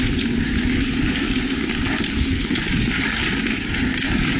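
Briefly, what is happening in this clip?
Mountain bike rolling fast over a dirt singletrack, heard from a mic on the handlebars: a steady rumble of knobby tyres on dirt, with constant rattling and clatter from the bike over bumps.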